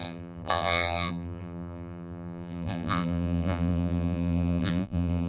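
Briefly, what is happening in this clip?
Metal spoon clinking and scraping against a stainless steel saucepan while stirring a chili-garlic mixture into syrup, in clusters separated by pauses.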